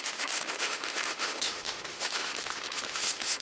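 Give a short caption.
A litter of three-week-old Cardigan Welsh Corgi puppies eating ground beef off a plate: a dense, irregular stream of small smacking and licking clicks, with the newspaper under them crinkling as they jostle.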